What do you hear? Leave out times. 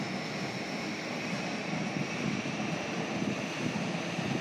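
Electric commuter train running on elevated tracks: a steady rumble of wheels on rail, with a motor whine whose pitch rises slowly as the train gathers speed.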